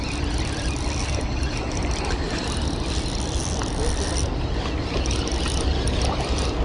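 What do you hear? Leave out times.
A 2000-series spinning reel being cranked to bring in a hooked fish, making a steady mechanical whirr over a low rumble.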